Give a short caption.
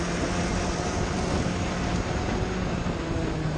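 IAME Cadet kart's single-cylinder two-stroke engine heard onboard at racing speed.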